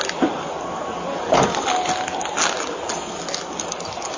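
Scattered clicks and knocks over a low hiss, the sharpest knock about one and a half seconds in and another about a second later.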